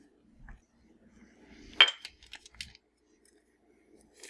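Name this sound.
cooking pot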